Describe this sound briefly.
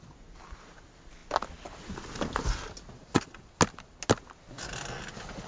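A string of sharp clicks and knocks, about eight spread unevenly.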